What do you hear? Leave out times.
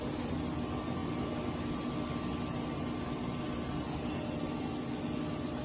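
Plastic bag recycling and pelletizing line running: steady machine noise with a faint low hum, unchanging throughout.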